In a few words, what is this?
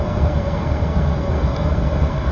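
vehicle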